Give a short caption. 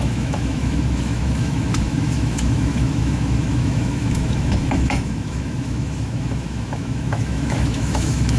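Wooden spoon stirring and scraping a stir-fry of gopchang and sundae in a nonstick frying pan.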